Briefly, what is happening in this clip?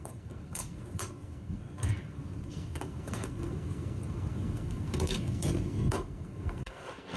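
Stiff vinyl contact-paper sheet being handled and smoothed down onto a desk top.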